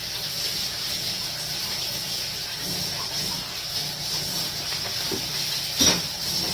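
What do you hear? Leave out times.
A few light clicks and taps from small carburetor parts being handled and fitted by hand, over steady workshop hiss and hum.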